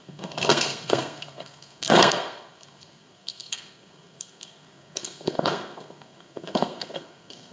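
Toy trains clacking and clattering against each other and the wooden track as a small child handles them, in a scattered series of short knocks; the loudest is one sharp knock about one and a half seconds in.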